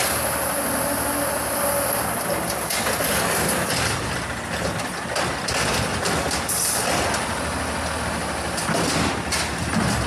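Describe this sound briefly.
Autocar ACX natural-gas side-loader garbage truck collecting recycling carts: the engine runs steadily under the automated arm, with repeated bangs and clatter of plastic carts being lifted, dumped into the hopper and set back down. Hisses of air brakes sound as the truck stops and moves between carts.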